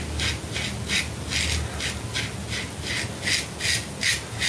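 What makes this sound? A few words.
razor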